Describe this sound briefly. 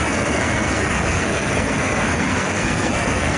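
Steady rushing roar of a large waterfall in monsoon spate, mixed with heavy rain falling through the forest.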